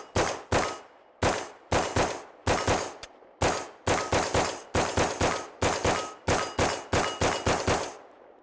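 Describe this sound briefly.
CMMG Banshee AR pistol in 4.6x30mm firing unsuppressed: about two dozen semi-automatic shots at a quick, uneven pace. Steel targets ring after many of the hits.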